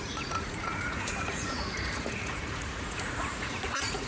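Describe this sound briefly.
Ducks calling.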